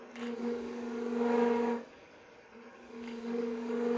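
Spindle gouge scraping the mouth of a wooden twig pot spinning on a lathe, opening the drilled hole into a funnel. Two scraping passes, each about a second and a half long, each with a steady hum under the scrape.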